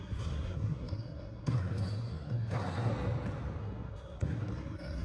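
Basketballs bouncing on a hardwood gym floor: three sharp bounces, spaced about one to two seconds apart.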